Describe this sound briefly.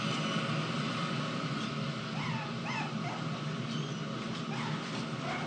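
Jack Russell Terrier puppy whimpering in many short, high squeaks that rise or fall, over a steady low hum.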